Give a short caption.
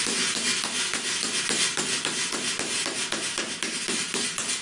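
Meat mallet pounding a slice of pork neck flat on a wooden cutting board.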